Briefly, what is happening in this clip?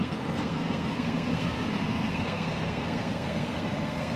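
Yanmar rice combine harvester's diesel engine and threshing machinery running steadily as it cuts rice, a continuous mechanical drone.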